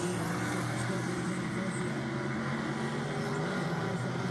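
Several dirt-track street stock race cars' engines running together in a steady, loud drone as the pack circles the oval, the pitch holding level rather than revving up.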